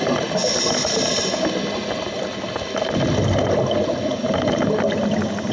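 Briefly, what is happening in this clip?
Underwater sound of scuba breathing through a regulator.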